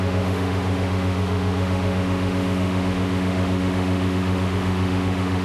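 Steady low machine hum with several even overtones over a faint hiss.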